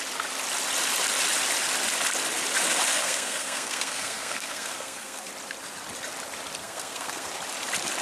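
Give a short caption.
Wash from a container ship and its escort tug, water churning and splashing along the hull, swelling and easing several times.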